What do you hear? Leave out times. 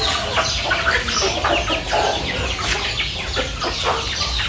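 A flock of domestic chickens, hens, roosters and chicks, clucking and calling steadily as they crowd in to feed, with short sharp ticks scattered throughout.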